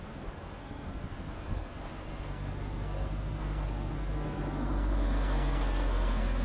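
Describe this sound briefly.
Sea waves wash against a rocky shore, with wind on the microphone.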